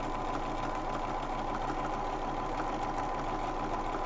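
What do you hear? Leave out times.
Bernina domestic sewing machine running steadily at an even speed, its needle stitching continuously through a layered quilt block during machine quilting.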